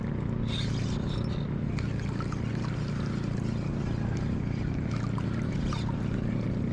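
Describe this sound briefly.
A steady low engine drone running without change, with faint scattered ticks and small water trickles over it.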